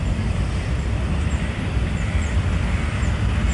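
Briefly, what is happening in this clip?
Outdoor ambience: a steady low rumble with a faint hiss above it, and a few faint, short, high chirps scattered through.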